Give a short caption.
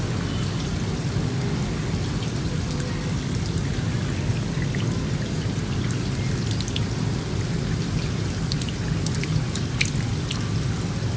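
Steady splashing and trickling of water in a shallow goldfish tub.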